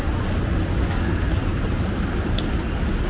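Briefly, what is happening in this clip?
Night street ambience in a city alley: a steady low rumble with a faint hum of background noise and a few soft ticks.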